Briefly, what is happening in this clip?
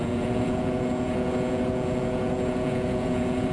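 Twin electric motors and propellers of a TwinStar RC plane humming steadily, heard from the camera on board, with wind rushing over the airframe.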